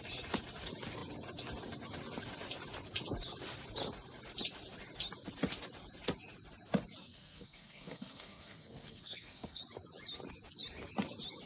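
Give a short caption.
Shower water spraying and splashing, over a steady high-pitched drone of crickets.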